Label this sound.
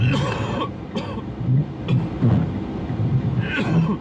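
cough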